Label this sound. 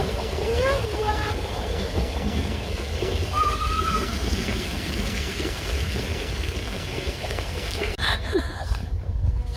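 fountain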